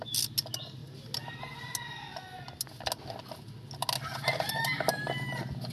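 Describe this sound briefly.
Ratchet and socket clicking in short, irregular runs as a bolt on the lower timing belt cover is worked loose.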